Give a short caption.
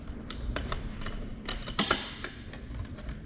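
A scattering of sharp clicks and light metallic clinks, like small hard parts knocking together, over a steady low hum.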